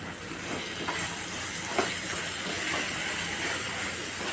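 Nut-and-date ladoo mixture with powdered sugar sizzling in a hot frying pan while it is stirred with a spatula, with a few light scrapes. The steady hiss grows louder about a second in.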